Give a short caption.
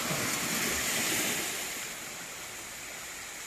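Sea surf.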